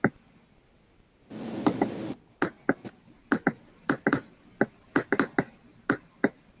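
Computer mouse clicking repeatedly at an uneven pace, some clicks in quick pairs like double-clicks, with a short hiss about two seconds in.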